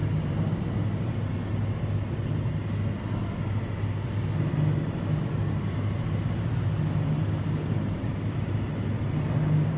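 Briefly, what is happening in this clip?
Rice husk carbonization furnace line running in a workshop: a steady, loud machine drone with a strong low hum and broad rushing noise, no change in pace.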